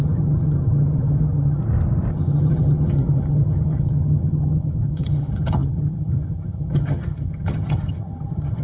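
Car driving slowly, its engine and tyres making a steady low rumble heard from inside the cabin, with a few sharp clicks in the second half.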